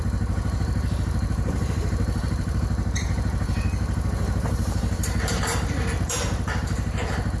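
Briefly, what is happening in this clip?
Side-by-side UTV engine idling steadily, with a few sharp knocks.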